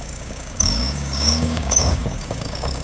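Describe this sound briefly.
Peugeot 405 sedan creeping down a steep gravel track, its engine and tyres rumbling over loose stones and growing louder as it comes close, with sharp pops of stones under the tyres.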